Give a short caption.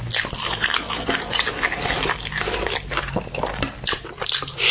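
Close-miked eating: crunchy bites into a sauce-coated fried skewer and chewing with the mouth open, with many sharp crunches and smacks throughout.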